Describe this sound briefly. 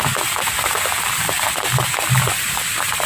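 Rain falling, a steady hiss with many scattered, irregular sharp drop hits close by.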